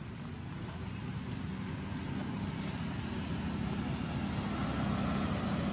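A low, steady motor rumble, like a passing vehicle, growing gradually louder.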